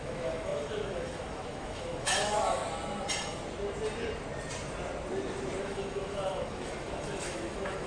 Frank Sinatra Restaurant at the Hebrew University